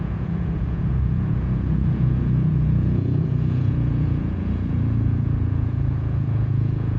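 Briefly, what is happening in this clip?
BNSF GE C44-9W diesel locomotive engine running under power as it leads a train slowly through the yard.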